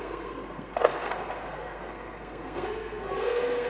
Lisbon, Portugal - New year 2016 celebrations
New year celebrations (2016), people shounting, kids yelling, motorcycle roaring, fireworks close and in the distance. Recorded in a MS stereo configuration (oktava MK012 cardioid mic + AKG CK94) into a Tascam Dr-70d.
Lisboa, Portugal, 1 January